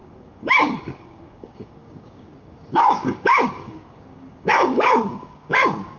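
Miniature schnauzer barking at a chipmunk hidden in a pipe: six short, sharp barks, a single one about half a second in, then two quick pairs and a last one near the end.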